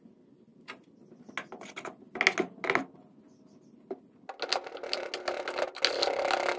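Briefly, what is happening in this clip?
Foundry molding sand being packed and worked by hand around a pattern.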